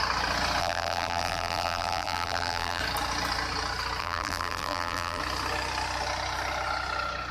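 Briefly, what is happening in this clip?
Captain 28 HP compact tractor's diesel engine working under load as it hauls a heavily loaded sugarcane trolley.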